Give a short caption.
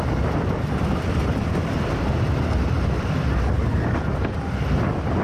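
Wind buffeting the microphone of a moving velomobile, a steady low rumble.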